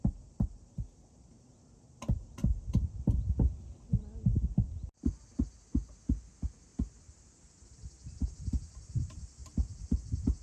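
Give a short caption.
Knife chopping on a wooden cutting board.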